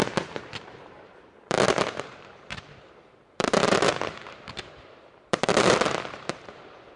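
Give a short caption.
Aerial fireworks display: dense volleys of shell bursts and sharp crackling reports.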